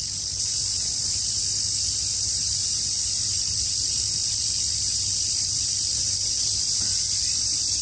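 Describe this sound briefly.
Steady, high-pitched drone of an insect chorus, unbroken throughout.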